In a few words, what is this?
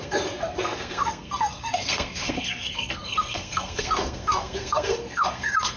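puppy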